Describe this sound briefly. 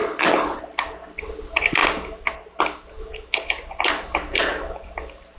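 Scattered small clicks, taps and brief scrapes of a hand tool turning screws into a gaming chair's metal seat mechanism, hand-starting them so they don't cross-thread.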